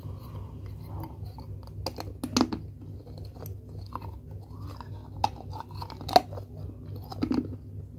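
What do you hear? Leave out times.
Close-miked crunching and chewing of pieces of a small clay pot.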